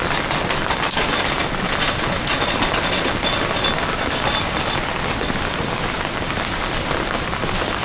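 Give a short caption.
Steady rain falling, a constant hiss dotted with many small drop ticks.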